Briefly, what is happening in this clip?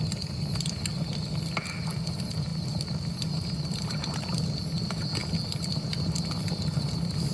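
Bonfire crackling with scattered sharp pops over a steady low rush, while night insects trill steadily.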